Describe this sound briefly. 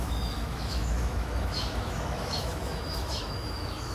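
Birds chirping in short repeated calls.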